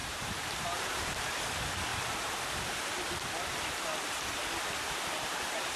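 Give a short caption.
A quiet, steady hiss of outdoor ambience.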